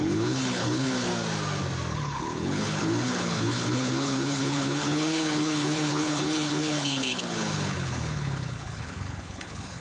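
Motorcycle engine revving, its pitch climbing and falling several times, with other vehicle engines running underneath; it settles lower near the end.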